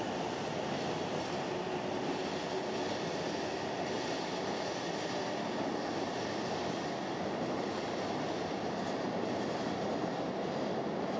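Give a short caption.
JR East E233-series electric commuter train running along an underground station platform: steady loud wheel and rail noise.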